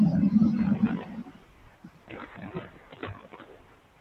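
A person's low, drawn-out hum, fading out about one and a half seconds in, followed by a few faint soft clicks.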